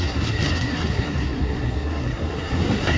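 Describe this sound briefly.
Amtrak Pacific Surfliner train departing.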